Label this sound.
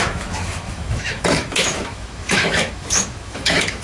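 metal shears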